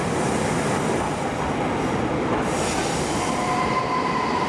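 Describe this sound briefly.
JR Hokkaido 733-series electric multiple unit running into the platform and slowing to a stop, a steady rumble of wheels on rail.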